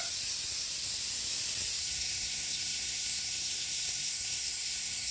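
Pressure cooker letting off its whistle: steam jets out under the lifted weight valve with a loud, steady hiss, the sign that pressure has built up inside while the dal cooks.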